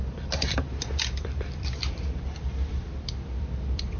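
A quick cluster of sharp clicks and taps from about half a second to a second and a quarter in, one more near two seconds, then a few faint ticks, over a low steady hum: small hard objects being handled close to the microphone.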